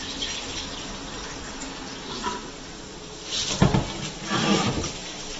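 Water pouring faintly from a plastic pitcher into a glass pie plate, then a sharp knock just before three and a half seconds in and a brief bit of handling noise after it.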